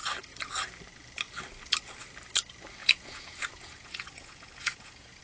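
A person chewing a crisp shrimp-and-squid cracker stick: an irregular run of short, sharp crunches as the puffed cracker breaks up in the mouth.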